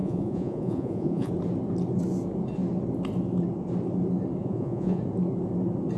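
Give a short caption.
A steady low hum, with many small clicks and crunches scattered through it from someone chewing fried chicken and rice.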